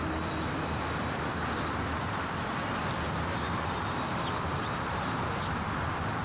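Steady outdoor background noise, with a few faint, short high chirps or squeaks about two to five seconds in.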